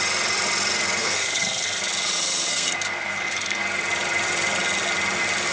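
A VFD-driven wood lathe running with a steel turning tool cutting into the spinning wood: a steady scraping, rasping cut over the motor's hum. The cut lightens for about a second around two and a half seconds in, then resumes.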